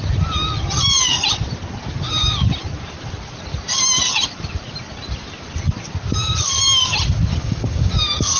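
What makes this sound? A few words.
lapwing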